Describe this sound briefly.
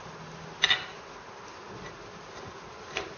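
Hands handling a raw chicken wing section on a cutting board, over a steady hiss.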